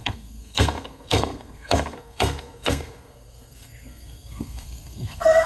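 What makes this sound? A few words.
hammer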